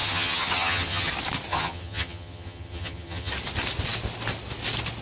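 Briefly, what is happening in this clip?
Footsteps and rustling through dry grass and weeds.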